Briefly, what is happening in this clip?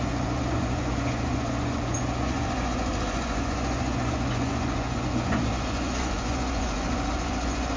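Caterpillar 312 hydraulic excavator's diesel engine running steadily, with a few knocks as its bucket works against a concrete pillar.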